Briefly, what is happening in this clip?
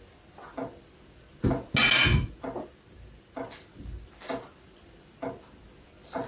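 Dishes knocking and clattering on a table as a plate is set down, with small chewing sounds in between.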